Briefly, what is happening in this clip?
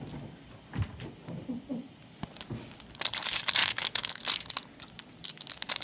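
Panini Prizm basketball card pack wrapper crinkling and tearing in repeated bursts as the pack is opened.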